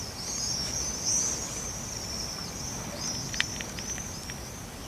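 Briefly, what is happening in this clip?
Many small birds twittering at once: a dense, high-pitched chorus of chirps that goes on without pause.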